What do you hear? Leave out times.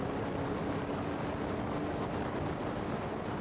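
BMW E46 M3's straight-six engine under hard acceleration on a race track, heard from inside the cabin, its pitch climbing as it pulls through fourth gear toward about 7,400 rpm, with heavy wind and tyre noise.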